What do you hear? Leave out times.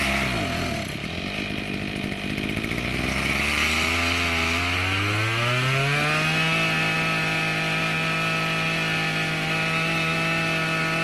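Maruyama MBS2630T 26cc two-stroke brush-cutter engine idling.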